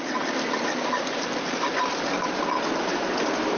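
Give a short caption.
Stone pestle (ulekan) grinding and scraping wet rujak spice paste around a broad stone mortar (cobek), a steady rasping with a few sharp knocks of the pestle on the stone.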